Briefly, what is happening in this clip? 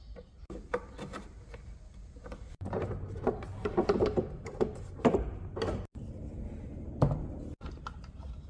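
Handling knocks and clicks as the head of a 1953 Singer sewing machine is set into its wooden base, with small metal clicks as the hinge fittings at the back of the bed are worked by hand.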